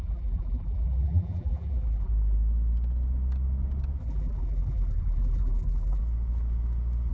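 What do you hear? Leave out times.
Chevrolet Corvette C5's V8 running under way with a manual gearbox.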